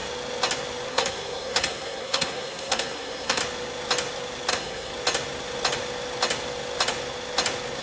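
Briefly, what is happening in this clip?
On-car brake disc lathe turning a vehicle's hub and rotor.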